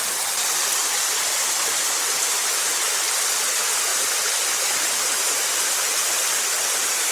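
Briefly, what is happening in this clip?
Small stream of water running and splashing over flat shale rock below a trickling waterfall, a steady hiss.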